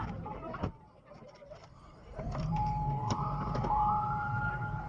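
Fire truck siren sounding from behind, starting a couple of seconds in: a steady tone joined by a wail that rises, holds and then falls, over a low engine rumble.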